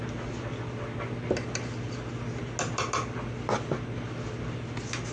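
Light, scattered clicks and ticks from hand wet-sanding a steel knife blade with 2000-grit sandpaper, a quick cluster of three about three seconds in, over a steady low hum.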